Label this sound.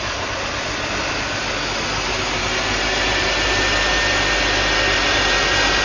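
car engine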